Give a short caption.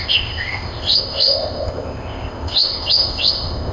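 Small birds chirping.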